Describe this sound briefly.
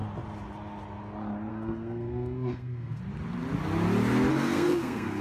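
Sports car engines revving and accelerating away one after another, first a BMW M4's twin-turbo straight-six and later a Mercedes SL AMG, the engine notes sweeping up and down as they rev and shift.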